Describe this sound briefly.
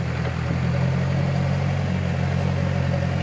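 Case 580 backhoe loader's diesel engine working under load as it tows a loaded dump truck through deep mud. The engine note changes pitch several times.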